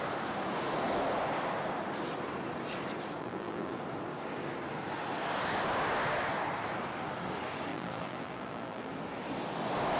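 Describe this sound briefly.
Highway traffic passing close at speed, one vehicle after another, each whoosh of tyres and wind swelling and fading as it goes by.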